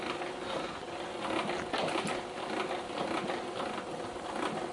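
Height-adjustment crank of a Fujiyama PP9012 benchtop thickness planer being turned, with rapid irregular clicking and rattling as the cutter head lowers toward the wood. The motor is off.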